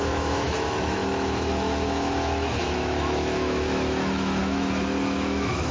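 Pickup truck's gas engine running hard under load as it drags a weight-transfer pulling sled, a loud, steady rumble that holds its pitch with small steps.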